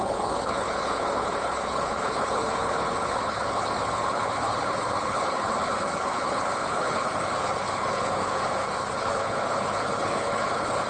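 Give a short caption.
Solaris Urbino 15 III city bus engine idling steadily.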